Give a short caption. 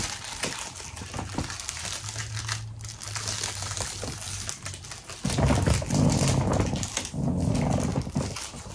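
Plastic candy wrappers crinkling as candies are unwrapped and handled, with scattered crackles and clicks.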